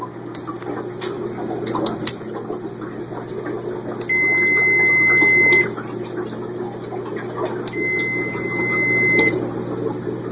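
Multimeter continuity beeper sounding three times, each a steady high beep of about one and a half seconds, spaced a few seconds apart. Each beep starts and stops with a relay click as the Arduino-driven relay closes and opens its contacts across the meter's probes. A steady low hum runs underneath.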